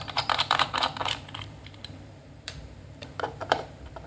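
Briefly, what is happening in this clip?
Irregular small metal clicks, taps and scrapes of a hand tool working on an opened Quantum Fireball hard drive's aluminium casing, undoing screws to reach the platters.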